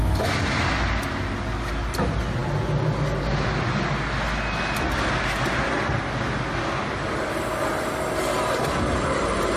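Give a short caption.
Hydraulic CNC press brake running with a steady low hum.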